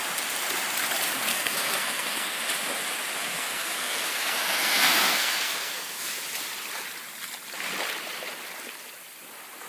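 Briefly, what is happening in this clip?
Small ocean waves breaking and washing up the beach.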